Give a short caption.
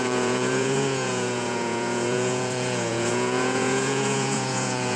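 Backpack brush cutter's small petrol engine running under load while its trimmer head cuts tall grass.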